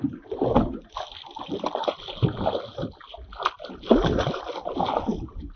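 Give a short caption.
A hooked fish splashing at the surface beside the boat in irregular bursts as it fights the line.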